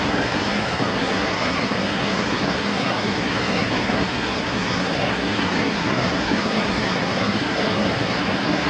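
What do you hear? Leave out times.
River in spring flood pouring over falls and dam sluices: a steady, unbroken rush of whitewater.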